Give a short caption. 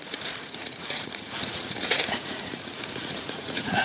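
Small wood fire of birch bark and twigs burning in a titanium wood-gas camp stove, crackling with a rushing noise that grows steadily louder as the fire catches.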